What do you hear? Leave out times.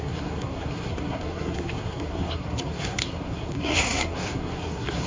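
Close-miked eating sounds of a person eating khichdi and fried pakoras by hand: chewing and biting with irregular wet clicks and smacks of the mouth, over a steady low hum.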